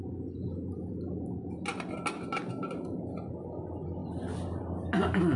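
A few light metallic clinks about one and a half seconds in as the lid of the aluminium mess tin is settled, over a steady low background noise. Near the end comes a short, louder voice-like sound with a bending pitch.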